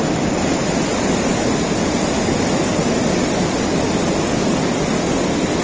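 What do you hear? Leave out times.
Ocean surf breaking, a steady rushing noise with no distinct crashes standing out.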